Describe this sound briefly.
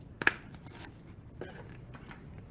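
After a moment of silence, hands rummage through packaging in a cardboard box: paper and a plastic resealable bag crinkling and rustling, with scattered small ticks and clicks.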